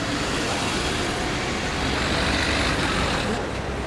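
Street ambience: a steady hum of passing traffic, with a faint high whine rising and falling a little over two seconds in.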